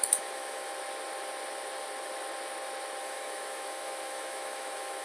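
Low steady hiss and faint electrical hum of room tone, with two quick mouse clicks a fraction of a second in.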